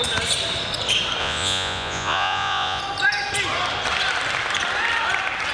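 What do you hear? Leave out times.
Basketball being dribbled on a hardwood gym floor, with repeated sharp bounces, sneakers squeaking in short bursts, and spectators and players talking and calling out, all echoing in a large hall.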